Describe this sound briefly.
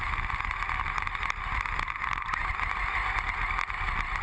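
Hobbyking Turnigy 1/10 brushless RC buggy driving over snow, heard from on board: a steady, unbroken whir of the motor and drivetrain mixed with tyre and chassis noise.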